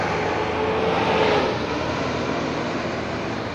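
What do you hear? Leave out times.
Road traffic of cars and a bus driving past, a steady hum of engines and tyres that swells as each vehicle passes.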